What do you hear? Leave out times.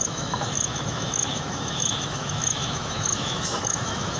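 Insects chirping outdoors: a high, short chirp repeating at an even pace over steady background hiss.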